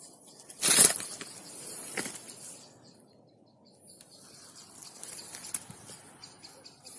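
Rustling in leaf litter and undergrowth: one sudden loud rustle about half a second in, a smaller one after it, and softer rustling in the second half.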